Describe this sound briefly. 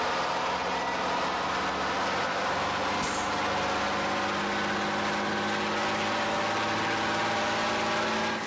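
Truck engine sound of an Isuzu Elf light truck driving, its pitch climbing slowly as it speeds up.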